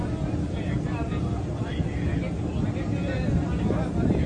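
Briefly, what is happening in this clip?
Jet aircraft running on an airport apron, heard in several cuts.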